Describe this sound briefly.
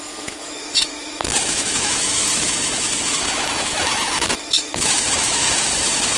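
MIG welding arc on steel plate running with a steady hiss.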